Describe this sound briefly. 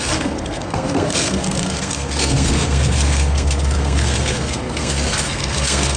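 Clear plastic wrapping crinkling and rustling in irregular crackles as the boxed unit is pulled out and handled, with the scrape of cardboard packing.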